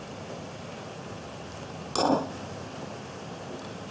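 A single sharp clink about one and a half seconds in, as a steel knife is set down on the wooden table among the other knives; otherwise only faint room hiss.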